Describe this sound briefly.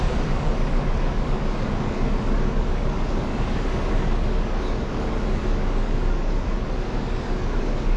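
Loud, steady rushing noise with a heavy low rumble that flickers in level throughout; no distinct events stand out.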